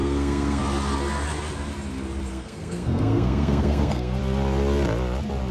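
A side-by-side UTV's engine revving hard under full throttle. The pitch sags briefly about three seconds in, then climbs again and grows louder.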